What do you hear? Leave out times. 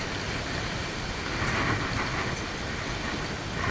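Sea washing around the rocks, with a light rush of wind on the microphone.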